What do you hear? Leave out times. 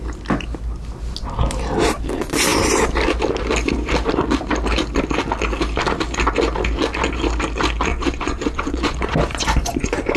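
Close-miked eating: loud, wet chewing and crunching of mouthfuls of spicy sea squirt noodles and rice with raw vegetables.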